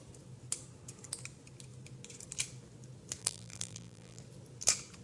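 ECG lead clips being unclipped one by one from the adhesive electrode tabs on the chest: a series of small, irregular clicks, the sharpest about four and a half seconds in.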